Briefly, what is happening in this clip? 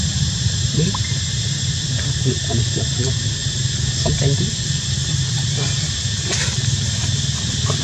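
Outdoor ambience.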